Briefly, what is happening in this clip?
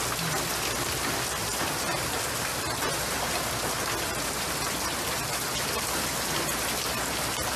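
Heavy rain falling into standing water on the ground: a dense, steady hiss of drops splashing.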